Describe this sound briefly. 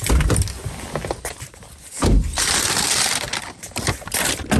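Car keys jingling at the ignition and rustling of the phone in hand while getting out of a car.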